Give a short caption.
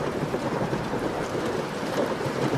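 Steady heavy rain falling and pattering on surfaces.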